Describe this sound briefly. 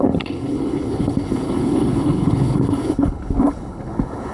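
A portable air-conditioner unit running with a steady hum, with scattered light knocks.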